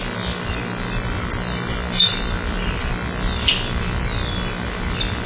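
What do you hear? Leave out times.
Birds chirping and calling in the trees: scattered short high chirps and a few downward-sliding calls, over a steady low rumble.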